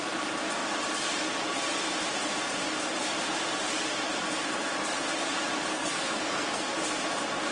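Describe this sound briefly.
Factory machinery running: a steady, loud mechanical din with a constant high whine throughout.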